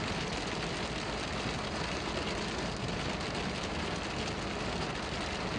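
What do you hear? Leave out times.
Heavy rain beating steadily on a car's roof and windshield, heard from inside the cabin.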